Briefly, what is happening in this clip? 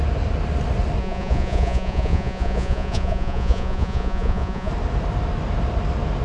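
Steady low rumble of a large store's room noise, with a faint constant hum under it.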